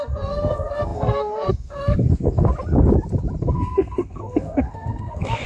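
Hens clucking as they feed: drawn-out, wavering calls at first, then a flurry of pecking and rattling at a metal pellet feeder around the middle, and a few short clucks near the end.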